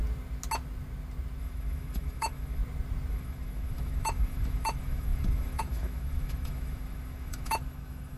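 Touch-key beeps from a Boss double-DIN touchscreen car stereo as its on-screen menu buttons are pressed. There are seven short, high beeps at irregular intervals over a low, steady hum.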